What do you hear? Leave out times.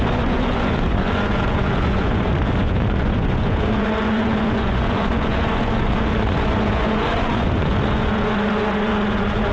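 Electric motors and propellers of a 3DR multirotor drone heard through its onboard camera microphone: a loud, steady buzzing hum over wind noise.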